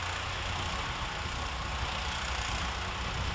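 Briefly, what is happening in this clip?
Modified 16 hp John Deere 1032 snowblower running steadily under load while blowing snow, heard from a distance as a continuous engine hum.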